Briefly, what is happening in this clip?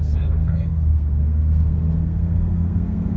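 Car engine and road noise heard from inside the cabin as the car pulls away and drives on.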